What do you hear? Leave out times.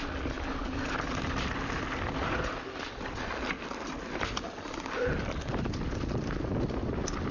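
A 2016 Giant Reign mountain bike ridden fast down a rocky dirt trail. Wind buffets the microphone over the steady rumble and rattle of tyres and frame on loose stones.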